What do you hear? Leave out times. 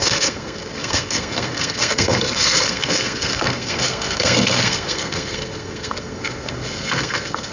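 Handling noise as a leafy lemon cutting is moved about: irregular rustling and crinkling with scattered sharp clicks and knocks.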